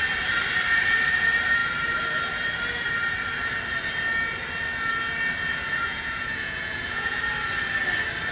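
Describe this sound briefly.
WL-Toys V911 micro RC helicopter in flight: the high-pitched whine of its small electric motors and rotor, with the pitch wavering gently up and down.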